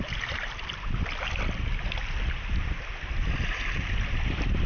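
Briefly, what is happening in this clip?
Wind buffeting the microphone in uneven gusts, over small sea waves lapping and washing at the shore.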